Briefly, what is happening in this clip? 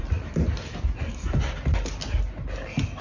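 An excited dog panting while it is strapped into a dog wheelchair, with many irregular clicks and knocks from the wheelchair's frame and harness buckles being handled.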